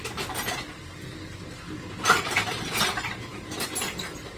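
Loose metal hand tools clinking and rattling as they are rummaged through, in a few short clusters of clinks with quieter gaps between.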